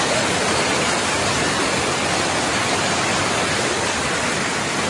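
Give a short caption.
Water pouring over a low weir and churning into white water in the pool below, a steady, even rush of noise that holds at the same level throughout.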